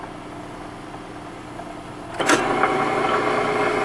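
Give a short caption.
Wollensak Model 2820 AV cassette recorder starting up.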